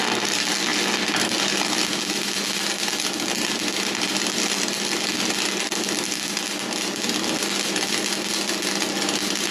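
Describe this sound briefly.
Stick welding with a Polaris AAA low-hydrogen rod on a Lincoln AC 'tombstone' welder set to 120 amps.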